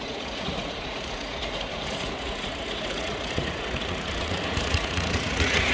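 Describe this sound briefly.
H0 scale model train running on the track, a steady rumble and rattle of motor and wheels that grows louder as it approaches.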